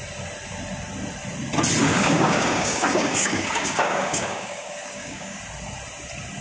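Automatic steel coil cut-to-length line running with a steady mechanical hum. About two seconds in it gets louder for around two and a half seconds, with metallic scraping and a few sharp clicks, as the fed sheet of cold rolled steel is cleared off the stacker; it then drops back to the steady running noise while the next sheet feeds.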